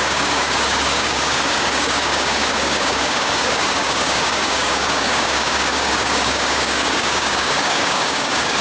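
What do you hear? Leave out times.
Rushing water of a mountain stream cascading over rocks and small falls, a steady full rush.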